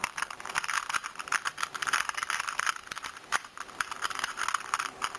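A plastic 2x2 puzzle cube turned rapidly by hand through an OLL algorithm, its layers giving a fast, uneven run of clicks and rattles.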